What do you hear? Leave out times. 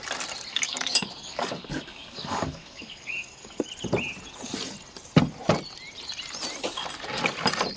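Unpacking noise: cardboard box and plastic wrapping rustling and scraping, with irregular knocks and clatters as a lawn mower's folded handle and cable are lifted out of the box.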